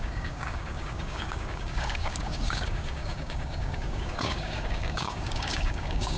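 Staffordshire bull terrier panting and breathing hard as it swims, with water splashing around it. Two short, sharp sounds come a little over halfway through.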